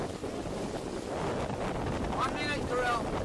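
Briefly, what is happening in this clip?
Wind buffeting the microphone over the rush of choppy ocean water.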